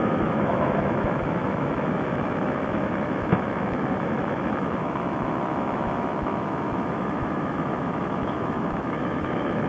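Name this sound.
paramotor engine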